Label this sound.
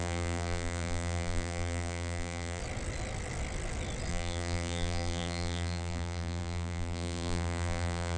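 road ambience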